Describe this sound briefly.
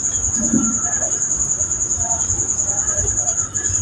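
A cricket chirping steadily.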